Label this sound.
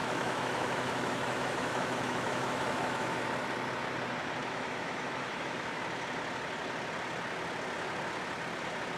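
fire engine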